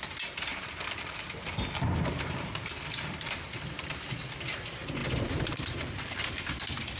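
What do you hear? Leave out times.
Small hailstones and rain falling on a wooden deck and the plastic lid of a deck box: a steady hiss of rain with scattered sharp ticks of hail striking.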